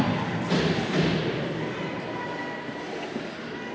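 Reverberant ice-rink game sound: a loud knock just after the start and a lighter one about half a second in, with spectators' voices calling out over a faint steady hum.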